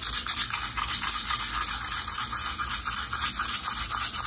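220-grit sandpaper rubbed by hand inside a chainsaw cylinder bore in rapid, even back-and-forth strokes, scratching. It is scrubbing the aluminium transfer left by a scored piston off the cylinder wall.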